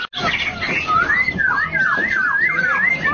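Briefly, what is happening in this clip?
Caged songbird singing a run of quick swooping whistled notes.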